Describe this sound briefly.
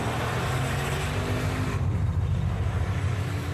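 Car engine run hard at high revs during a burnout.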